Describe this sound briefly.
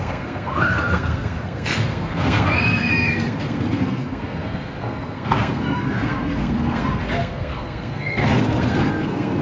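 Gerstlauer spinning roller coaster car rumbling along its steel track, the rumble swelling and fading as it moves through the layout.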